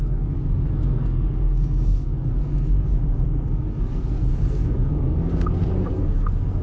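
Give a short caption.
Steady low road and engine rumble of a 2024 Audi A3 Sportback with its 1.5 TFSI four-cylinder turbo petrol engine, driving along.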